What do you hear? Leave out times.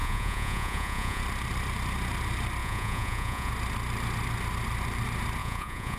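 A light high-wing aircraft's piston engine and propeller drone steadily under rushing air through the approach and landing roll.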